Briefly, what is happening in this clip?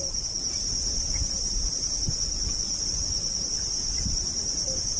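A steady, high-pitched insect chorus of two unbroken trills at slightly different pitches.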